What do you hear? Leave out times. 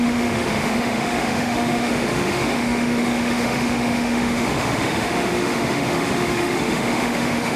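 Loud, steady machinery noise of an LNG carrier's diesel-electric engine room.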